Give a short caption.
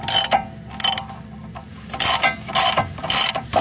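Hand socket ratchet clicking as it is worked back and forth to unscrew the top nut of a front sway bar end link, with an open-end wrench holding the link stud. A few clicks come first.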